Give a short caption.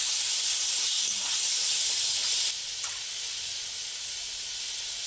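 Wet paste of ground spices sizzling in hot oil in a kadai.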